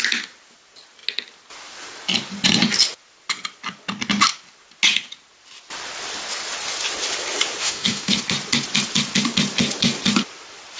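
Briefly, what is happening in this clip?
Gloved hands handling the parts of a disassembled electric drill, its plastic housing and metal motor parts, with scattered small clicks and knocks.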